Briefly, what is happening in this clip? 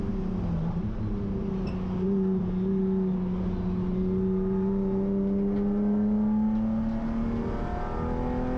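Spec3 BMW E36 race car's straight-six engine heard from inside its stripped, caged cabin, running hard on track. Its pitch climbs and drops repeatedly, breaking off at several gear changes as the car accelerates and brakes through corners.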